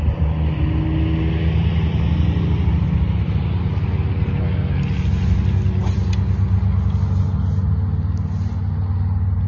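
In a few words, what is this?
engine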